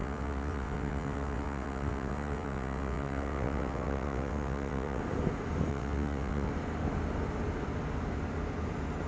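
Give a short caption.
Boat engine running steadily, a low even drone.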